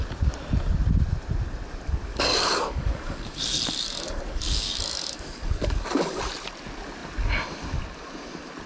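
Wind rumbling on a chest-mounted microphone, with handling noise from playing a salmon on a fly rod. There are a few short hissing rasps about two and a half, three and a half and four and a half seconds in, as the fly line is drawn in by hand.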